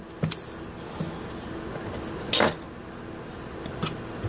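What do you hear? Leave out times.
Scattered clicks and knocks of an 18650 lithium-ion cell being handled and pressed into a plastic battery holder.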